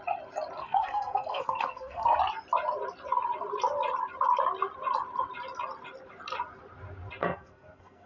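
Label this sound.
pouring water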